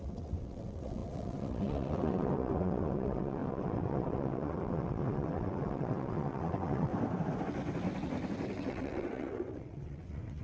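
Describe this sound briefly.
A Petit AccuTrac 360i touch-free car wash heard from inside the car: its spray arm sweeps around the car, the jets spraying water and coloured foam onto the roof and windows. It comes in two loud passes.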